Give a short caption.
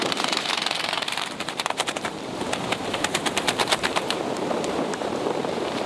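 Wind buffeting the microphone of a skydiver's camera under an open parachute: a loud, steady rush.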